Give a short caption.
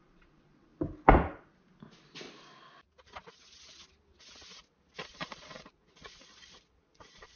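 Thin quarter-inch cherry and spalted maple panels handled on a wooden workbench during a clamped glue-up: scattered wooden knocks and thumps.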